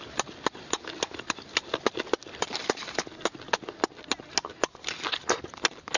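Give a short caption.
Loud, wet chewing and lip-smacking while eating roasted chicken with the hands.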